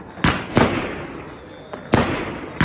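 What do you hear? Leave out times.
Aerial fireworks bursting overhead.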